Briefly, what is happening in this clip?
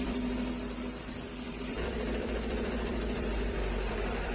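Hino Dutro turbodiesel truck engine idling steadily through a 'srigala' wolf-sound exhaust tip.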